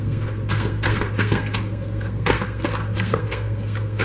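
Tarot cards being shuffled by hand: an irregular run of quick papery card slaps and riffles, several a second.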